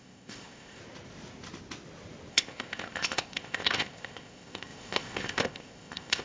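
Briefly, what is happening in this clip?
Hands rummaging through a zippered cosmetic bag full of makeup: the bag's material crinkles and the makeup items and brushes click and knock against each other in irregular bursts, with a couple of short pauses.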